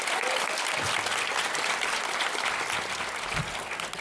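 Audience applauding, with a few loud, close claps standing out in the first second.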